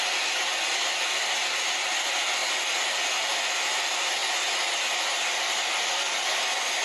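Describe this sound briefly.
iTeraCare THz Health Blower running steadily, the hair-dryer-like rush of its fan and air flow close to the microphone.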